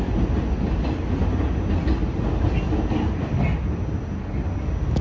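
R46 subway train running along the track: a steady rumble of wheels on rail with light clatter, and a single sharp click near the end.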